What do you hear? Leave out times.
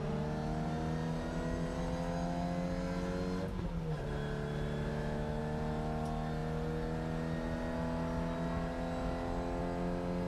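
Race car engine heard from inside the cabin, pulling hard under full throttle, revs climbing steadily.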